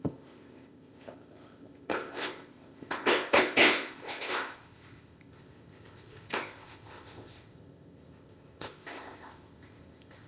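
Handling noise from a plastic tub of Orbeez on a table: a few knocks and scraping rustles, the loudest cluster about three to four seconds in, over a low steady hum.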